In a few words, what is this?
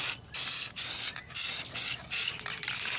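spray can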